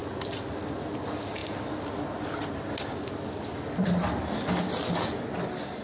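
Hands patting and smoothing wet mud mortar inside a brick wood-stove firebox, faint soft pats and squelches. A sharp click comes about two and a half seconds in and a few short low hums a second later; the sound drops out briefly near the end.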